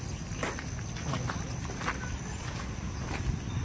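Footsteps crunching on a gravel path, a scatter of short crunches over a low wind rumble on the microphone.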